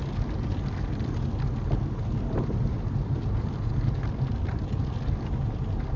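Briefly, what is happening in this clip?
Small car driving on a wet motorway, heard from inside the cabin: a steady low road-and-engine rumble with tyre noise and rain hitting the windscreen.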